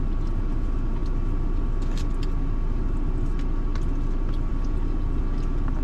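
Steady low rumble of a car idling, heard from inside the cabin, with a faint steady hum and a few small clicks.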